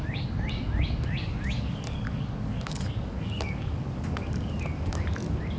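A bird sings a quick run of repeated chirps for the first two seconds. Through the rest, Tomb guards' metal-tapped heels click sharply on the stone plaza as two soldiers march in step.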